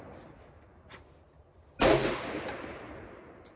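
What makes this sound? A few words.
gunshot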